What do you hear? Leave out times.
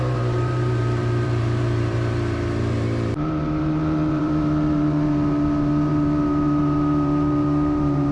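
Boat engine running steadily as the boat travels under way.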